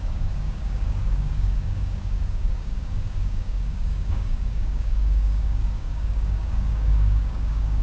st pauls parish church of north sunderland and seahouses ... inside the porch ... dpa 4060s clipped to bag to zoom h5 ...